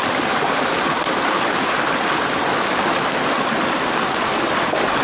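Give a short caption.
A small rocky river running steadily in a continuous rush of flowing water. A few short sharp clicks and taps stand out above it now and then.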